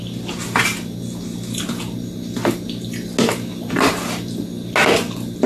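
Close-up mukbang eating sounds: about half a dozen sharp, wet smacks and squelches of chewing and handling a mouthful of rice and sardines, the loudest a little past the middle and about a second later.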